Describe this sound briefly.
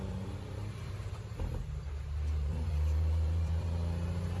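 Truck's Cummins ISM diesel engine running under load, its pitch rising and falling again and again through the gears.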